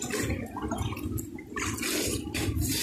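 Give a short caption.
Pond water splashing and dripping in uneven bursts over a low rumble.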